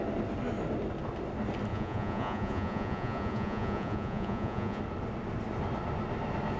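Keikyu 600-series electric commuter train running, heard inside the passenger car: steady humming of the traction motors and wheels on rails. A short gliding tone near the start comes from the Toyo GTO-VVVF inverter drive.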